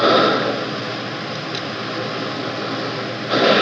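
A person's short, sharp breath in, about a quarter second in, over steady soundtrack hiss, with another breath near the end.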